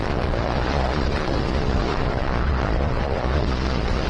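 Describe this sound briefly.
Loud, steady wind noise rushing over the microphone.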